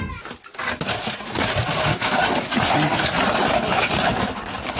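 Aluminium foil crinkling and crackling as a sheet is handled and pressed over a bowl, starting a moment in.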